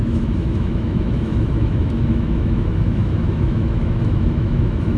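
Steady road and engine noise of a moving car, heard inside the cabin.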